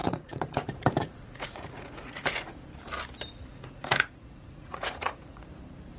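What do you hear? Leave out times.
Steel hand tools clinking.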